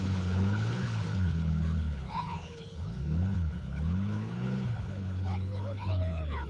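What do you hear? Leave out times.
Off-road competition vehicle's engine revving hard, its pitch climbing and falling again and again as the vehicle works through a mud pit.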